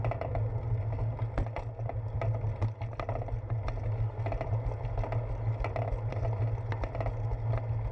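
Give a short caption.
Bicycle rolling over a paved path, heard through a seat-post-mounted GoPro Hero 4 in its housing: a steady low rumble with frequent small clicks and rattles as the bike and camera mount jolt over bumps and pavement joints.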